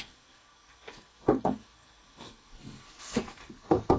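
Knuckles knocking on a room wall in short clusters of two to four raps, with a quick run of raps near the end, sounding out the wall for a hollow spot.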